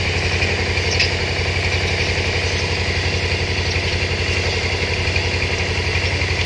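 A small engine running steadily at idle, with a fast, even pulse.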